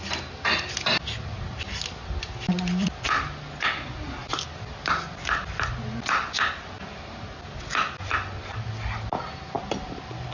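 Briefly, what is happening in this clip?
Knife chopping peeled raw potatoes on a wooden cutting board.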